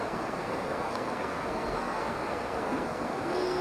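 Shallow river water rushing steadily over a low rock ledge, with a faint brief held tone near the end.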